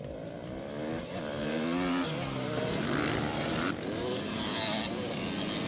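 A pack of motocross bikes revving hard and accelerating off the start line, many engine notes rising in pitch together as the leaders pull away.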